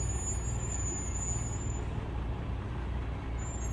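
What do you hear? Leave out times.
Heavy-haul truck's diesel engine running at low speed, a steady low drone as it hauls an oversize load, with short high-pitched squeals several times.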